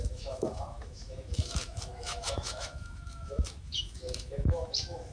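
Kitchen knife slicing through a handful of rolled pumpkin leaves held against the thumb: a series of short, irregular cutting and tearing strokes as the leaves are shredded.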